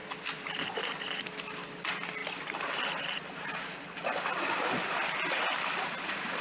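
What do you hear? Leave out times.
Bornean pygmy elephant splashing as it slides into a muddy river and wades.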